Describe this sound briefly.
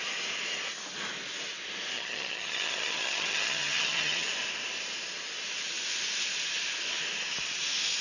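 Oxy-fuel cutting torch hissing steadily as it cuts through 1/8-inch flat steel bar.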